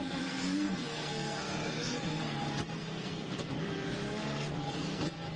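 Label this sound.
car engine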